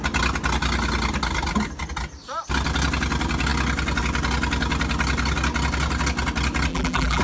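Early-1960s Dynahoe backhoe-loader's flathead engine running loud with a heavy low rumble while its hydraulics work the raised loader bucket. The sound dips briefly about two seconds in. The engine runs poorly on two dead cylinders, which the owner puts down to a leaking head gasket.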